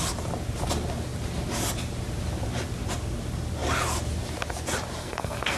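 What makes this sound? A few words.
dog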